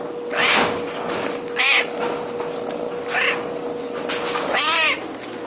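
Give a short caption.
Kittens meowing, about half a dozen separate meows.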